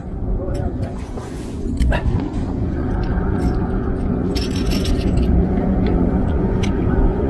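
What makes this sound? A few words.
engine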